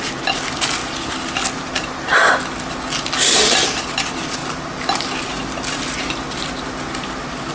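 Hands folding a flaky puff-pastry apple pie slice on a ceramic plate: scattered small clicks, taps and crackles, with a short louder sound about two seconds in and a brief rustle a moment later.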